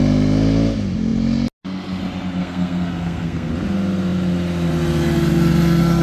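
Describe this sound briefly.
Motorcycles riding through a hairpin bend one after another, engines revving up and dropping in pitch as they slow into and accelerate out of the curve, with two abrupt breaks in the sound.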